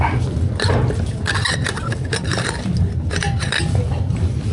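Plastic water bottle being handled, with a run of short sharp clicks and crackles, as from a cap being twisted and the bottle gripped, from about one to four seconds in.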